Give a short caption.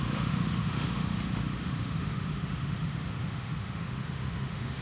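Steady low rumble in the background, fading slightly.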